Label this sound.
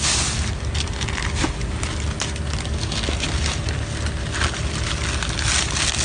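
paper wrapper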